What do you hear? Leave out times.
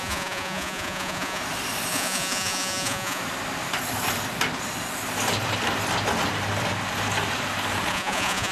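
Liebherr R974B crawler excavator's diesel engine running steadily under load as it digs and loads rock.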